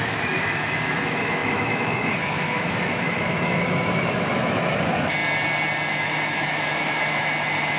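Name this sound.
jet engine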